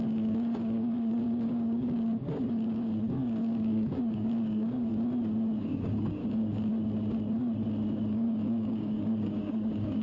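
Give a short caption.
Turbine engine of the #37 Beacon Plumbing unlimited hydroplane running hard at racing speed, heard from onboard: a loud, steady drone with a strong low tone, over the rush of water and spray.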